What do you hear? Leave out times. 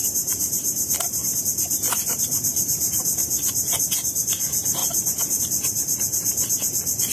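Steady high-pitched insect chorus. It is joined by scattered light clicks of a metal knife blade tapping and prying at small oysters on a shell-crusted rock.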